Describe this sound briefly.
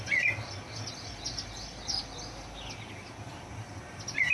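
Songbirds, red-whiskered bulbul among them, chirping and calling: many light chirps.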